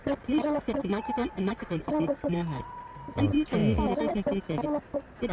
RadioFreeRobots canibal'aibot Mains d'Œuvres